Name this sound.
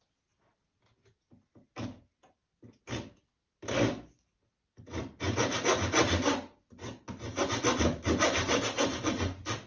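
paint scraper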